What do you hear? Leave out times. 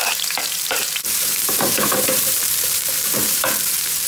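Sliced onions sizzling in hot olive oil in a frying pan.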